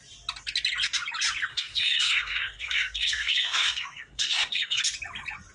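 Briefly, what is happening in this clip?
A flock of budgerigars chattering and warbling.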